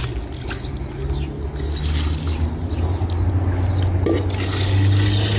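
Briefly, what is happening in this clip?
A few sharp knocks.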